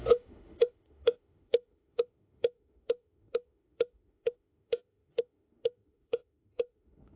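Moktak (Korean Buddhist wooden temple block) struck with its mallet at a steady pace, about two knocks a second, fifteen in all, each with a brief pitched ring. The knocking stops about a second before the end.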